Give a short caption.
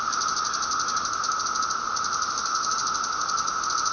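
A chorus of Brood X periodical cicadas: a continuous, even high drone with a fainter, finely pulsed buzzing layered above it.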